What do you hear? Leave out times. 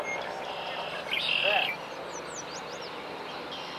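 Outdoor ambience of a steady low background hum with birds chirping and calling.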